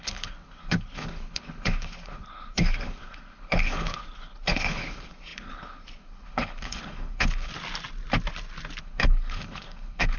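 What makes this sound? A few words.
pickaxe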